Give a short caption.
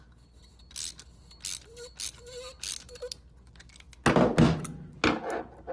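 Small metal clicks and clinks of a wrench working the nut on a foot valve's plunger rod as it is tightened back down.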